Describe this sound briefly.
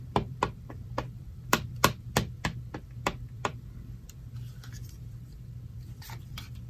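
Irregular small clicks and taps of paper pieces and craft tools being handled on a cutting mat, over a low steady hum.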